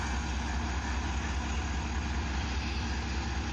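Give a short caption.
Pakistan Railways ZCU-30 diesel-electric locomotive running close by, a steady heavy engine drone with a strong low hum.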